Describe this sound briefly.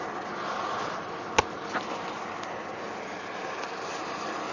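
Steady background hum, with a few sharp clicks scattered through it.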